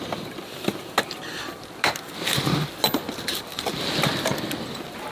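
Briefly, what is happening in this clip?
Kitchen work: a few sharp knocks and light clicks of utensils on hard surfaces.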